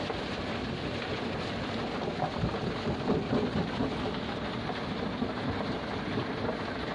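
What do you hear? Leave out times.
Stone crusher working iron ore.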